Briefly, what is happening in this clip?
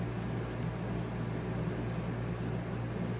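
Room air conditioner running with a steady, noisy hum.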